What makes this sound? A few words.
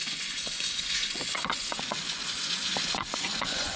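frying meat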